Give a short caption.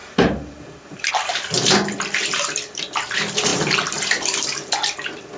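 Usuba knife blade being rubbed on a wet whetstone by hand during hand polishing.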